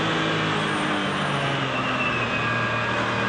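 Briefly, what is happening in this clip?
Porsche 996 Cup car's flat-six engine at racing speed, heard from inside the car.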